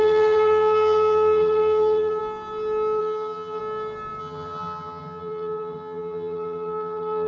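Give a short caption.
Federal Signal Thunderbolt 1000 rotating civil defence siren sounding a steady single-pitched alert tone during a test.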